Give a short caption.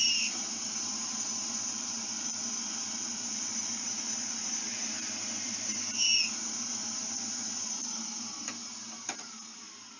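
Drill press running steadily while drilling holes in a wooden spinner disc.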